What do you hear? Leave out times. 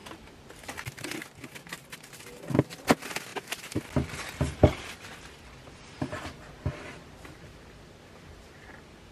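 Hands handling a boxed iPad Pro's cardboard box on a table.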